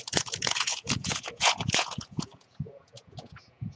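A baseball card pack wrapper being torn open and crinkled for about two seconds, then the cards handled and shuffled with light clicks and taps.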